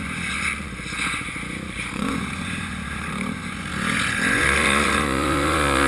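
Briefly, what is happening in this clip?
Dirt bike engine revving up and dropping back over and over as the throttle is opened and closed through the turns, with wind rushing over a helmet-mounted microphone.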